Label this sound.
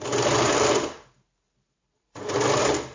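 overlocker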